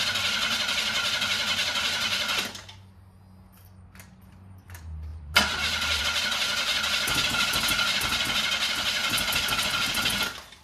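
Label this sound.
engine starter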